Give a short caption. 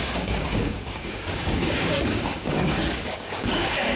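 Gloved punches and kicks landing in kickboxing sparring: irregular thuds and slaps of boxing gloves on gloves, headgear and bodies.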